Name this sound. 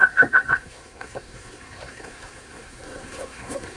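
animal call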